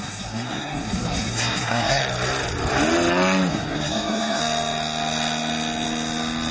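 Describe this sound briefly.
Engine and propeller of a radio-controlled Katana aerobatic model plane on take-off.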